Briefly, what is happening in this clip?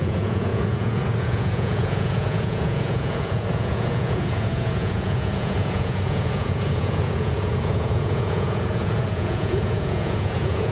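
Motorcycle and scooter engines running steadily at low road speed, heard from a bike riding within a column of them, with wind noise over the microphone.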